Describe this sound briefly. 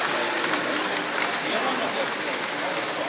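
Many people talking at once in a large, echoing hall, an indistinct steady babble.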